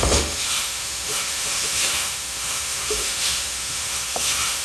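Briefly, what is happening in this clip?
Soaked moong dal frying in a pan, sizzling steadily while a spatula stirs and scrapes it round; the dal is being roasted dry in its masala with no water added.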